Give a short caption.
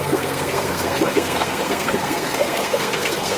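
Aquarium water bubbling and trickling steadily, with many small quick bubble pops, the sound of the tank's aeration or filter running.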